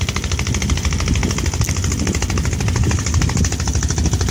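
A small engine running steadily with a rapid, even chugging.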